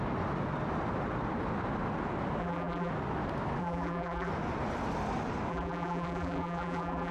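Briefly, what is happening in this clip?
Steady jet engine noise from an airliner, a continuous even rush with no change in pitch.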